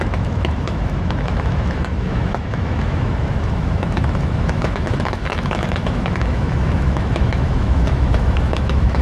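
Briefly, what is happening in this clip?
Heavy typhoon rain falling through a forest canopy, a steady hiss with many close drops tapping sharply.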